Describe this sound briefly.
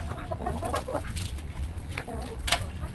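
A flock of backyard hens clucking, with many short calls scattered through, as they forage and peck on dirt.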